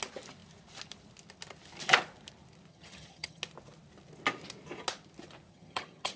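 Wood fire crackling and popping in the firebox of a wood-fired train kiln, with scattered knocks as wood offcuts are stoked in; the loudest knock comes about two seconds in. A faint low hum runs underneath.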